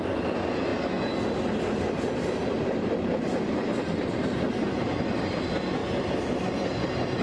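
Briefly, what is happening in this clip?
BNSF double-stack intermodal train's well cars rolling past close by: a steady, loud rumble and clatter of steel wheels on the rails.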